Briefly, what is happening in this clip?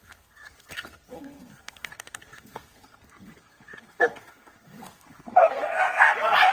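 A pack of dogs crowding together over food, breaking into short bursts of barking and snarling as they squabble.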